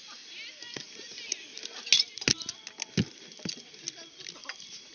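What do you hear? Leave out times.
Metal carabiners and harness hardware clicking and clinking irregularly as the safety gear is handled on a ropes course, over a steady high-pitched background hiss.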